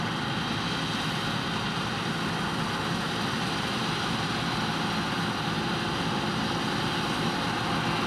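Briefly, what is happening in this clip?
Claas Lexion 480 combine harvester running steadily while cutting spring barley, a continuous machine drone that grows gradually louder.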